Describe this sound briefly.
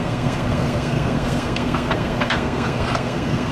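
Steady mechanical drone with a constant low hum. A few light metallic clicks come from a long serpentine belt tool being worked up onto the belt tensioner.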